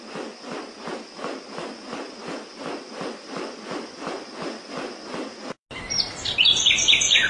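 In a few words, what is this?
songbird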